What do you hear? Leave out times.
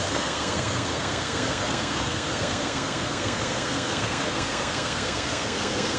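Debris flow, a slurry of mud and stones, rushing down a mountain torrent channel with a steady, loud roar of noise.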